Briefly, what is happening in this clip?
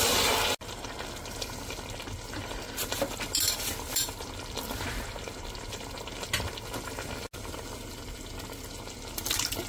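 Ground sausage and beef sizzling as they brown in a stainless steel pot, stirred and scraped with a wooden spoon.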